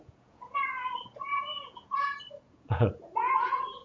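A small child's high-pitched voice, faint and off-microphone, making several short squeaky utterances. A single knock sounds about three seconds in.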